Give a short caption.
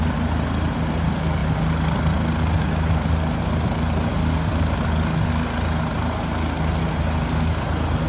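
Medical helicopter's turbine engine and rotor running steadily on the ground before takeoff, a constant rush over a low steady hum.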